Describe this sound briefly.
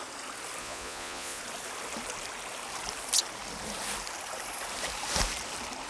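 A stream running steadily.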